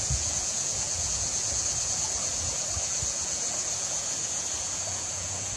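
Steady rush of a babbling brook, with a constant high-pitched hiss over it. A single light knock comes just after the start.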